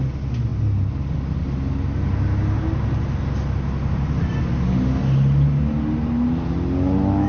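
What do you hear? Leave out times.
Diesel bus engine heard from inside the saloon.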